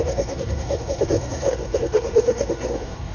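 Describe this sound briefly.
Graphite pencil scratching on sketchbook paper.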